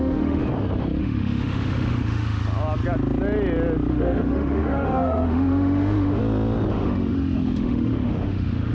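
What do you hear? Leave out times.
Honda CRF250F dirt bike's single-cylinder four-stroke engine running hard on a dirt track, close to the handlebars. Its pitch rises and falls repeatedly as the rider throttles and shifts.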